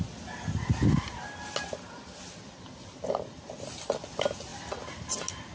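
Peanuts in their shells being handled and cracked open: a scatter of sharp cracks and clicks, with a cluster of dull knocks about a second in and a few short mid-pitched sounds later on.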